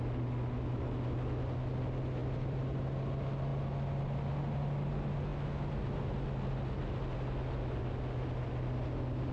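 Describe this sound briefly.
A motorcycle engine running steadily at a low, even pitch. Fainter engines rise in pitch now and then behind it.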